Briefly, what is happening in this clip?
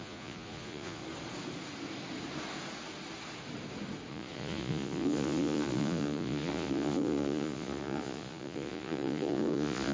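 Loud engine drone from a screed pump, with surging rushes of sand-cement mix arriving.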